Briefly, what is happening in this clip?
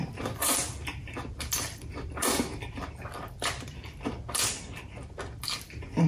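A person eating close to the microphone: slurping and sucking in spicy instant noodles and chewing, with a run of short wet smacks and sucks, several of them louder.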